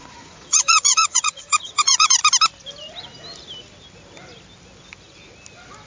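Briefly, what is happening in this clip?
A squeaky plush dog toy squeaked rapidly as a puppy chews it.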